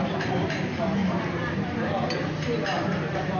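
Restaurant dining-room noise: a babble of voices with a few sharp clinks of dishes and cutlery over a steady low hum.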